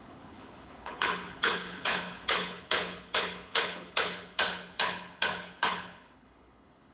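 Twelve sharp, ringing metallic knocks, evenly spaced at about two and a half a second, with a steady low hum underneath while they last. They start about a second in and stop about a second before the end.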